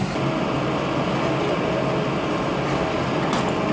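Hydraulic excavator's diesel engine running steadily, with a single sharp knock near the end.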